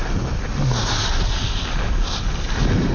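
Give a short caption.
Wind rushing over the microphone of a skier's camera while skiing downhill, with skis hissing and scraping over the packed snow.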